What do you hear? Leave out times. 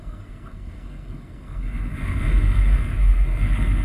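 Wind rumbling on the microphone and water against a kayak's hull, with scattered knocks and clicks from handling the fishing rod and gear.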